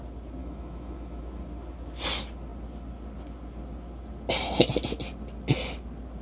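Short sneezes: one a little over one and a half seconds in, then a sputtering run of bursts around the middle, and one more about a second later.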